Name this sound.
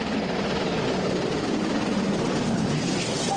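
steam locomotive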